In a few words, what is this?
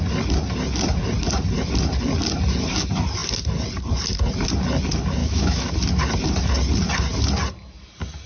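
crayon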